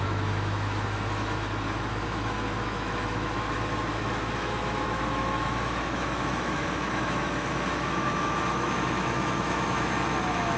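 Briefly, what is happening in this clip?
Heavy engine running steadily, typical of fire apparatus at a working house fire.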